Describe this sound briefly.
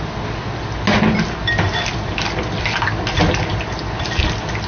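Silicone spatula stirring yogurt into raw chicken pieces in a glass bowl: soft wet squelches and light ticks and scrapes against the glass.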